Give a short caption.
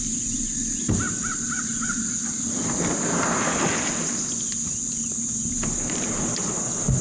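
Steady high-pitched insect chorus, with a few sharp knocks and clicks.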